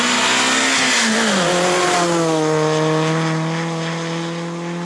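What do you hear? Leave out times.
Renault Clio rally car engine revving hard on a tarmac special stage, its pitch climbing under acceleration and dropping sharply at gear changes and lift-offs, several times over.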